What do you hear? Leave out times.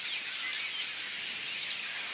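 A huge flock of common starlings calling all at once: a dense mass of chattering, clicks and short whistles that grows steadily louder.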